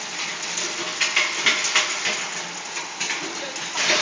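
Single-shaft shredder running, its rotor chopping electrical cable into granules: a steady mechanical din with irregular crackling snaps, louder near the end.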